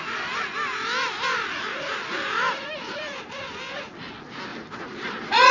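Emperor penguin colony calling: many overlapping warbling calls. About five seconds in, a much louder, closer call starts, swooping up and down in pitch.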